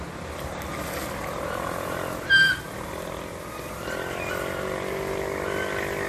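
A steady low engine drone, like a distant aircraft or vehicle, that grows stronger and more tonal in the second half, with one short, high, clear call about two and a half seconds in.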